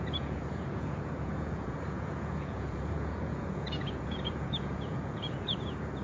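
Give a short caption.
Short, high chirps of small birds, munias.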